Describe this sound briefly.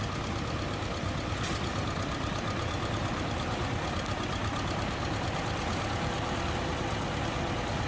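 Vladimirets T-25 tractor's two-cylinder air-cooled diesel running steadily while pulling a mounted plow through the soil.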